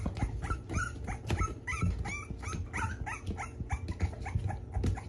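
Five-week-old American bully puppies whimpering and yipping in many short, high cries, several a second.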